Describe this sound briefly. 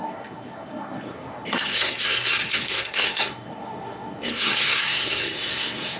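Electric arc welding on a quad's steel frame.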